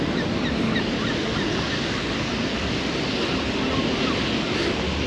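Steady rush of wind and surf on an open seafront, with wind buffeting the microphone.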